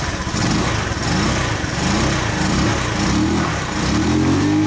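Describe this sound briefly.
GY6 150cc single-cylinder four-stroke scooter engine being started and run, revs swelling and falling under repeated throttle blips.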